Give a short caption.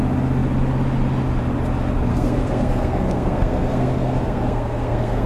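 A car being driven, heard from inside the cabin: a steady low engine hum whose pitch shifts up and down a little with speed, over road noise.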